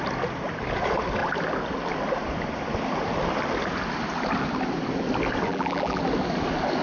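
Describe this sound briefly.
Seawater sloshing and splashing close to the microphone as waves wash in, with wind on the microphone.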